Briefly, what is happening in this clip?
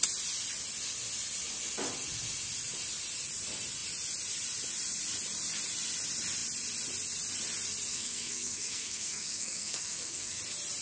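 Gravity-feed paint spray gun spraying car paint: a steady high hiss of compressed air and atomised paint.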